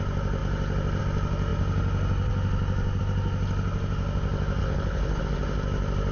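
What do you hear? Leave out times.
A boat's engine running steadily at an even speed, with a constant low hum.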